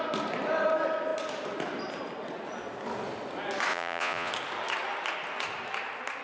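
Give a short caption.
A basketball bouncing and players moving on a hardwood gym floor, with voices calling out across the echoing gym.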